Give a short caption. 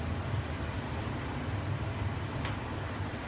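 Steady low rumble of a cable-drawn Doppelmayr Cable Liner people-mover car running along its elevated guideway, heard from inside the car, with a few faint clicks along the way.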